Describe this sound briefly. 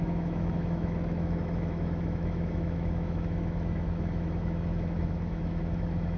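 Rotax 914 turbocharged flat-four aircraft engine and propeller running steadily at about 2,500 rpm during a ground run, heard from the cockpit.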